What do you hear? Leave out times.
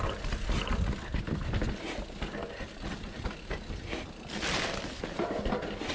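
Mountain bike riding over rough rocky ground: tyre noise, rapid rattling clicks and knocks from the bike, and a low wind rumble on the chest-mounted microphone.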